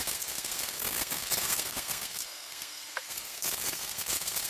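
Gloved hands wiping and handling a greasy steel vise jaw carrier with a shop rag: irregular bursts of scratchy rubbing with light clicks, broken by a pause of about a second in the middle.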